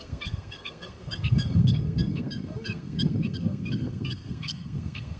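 Black-winged stilts giving a rapid series of short, sharp high calls, about three or four a second, with a low rumble underneath.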